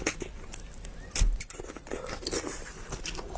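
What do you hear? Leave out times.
Close-miked eating of whole shrimp: irregular wet clicks and crackles of biting, chewing and shells being pulled apart by gloved fingers.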